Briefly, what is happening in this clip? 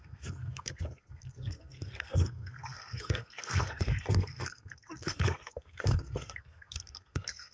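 Water sloshing and slapping against the wooden hull of a small outrigger canoe, in irregular surges, with scattered knocks and bumps on the boat.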